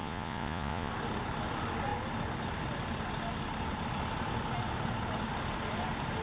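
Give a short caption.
Steady street traffic with heavy vehicles running.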